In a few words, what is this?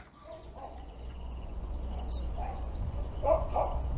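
birds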